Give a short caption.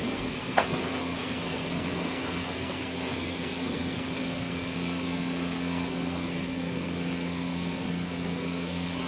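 Self-service car wash's high-pressure pump running steadily: a constant hum with two low steady tones under a hiss of spray.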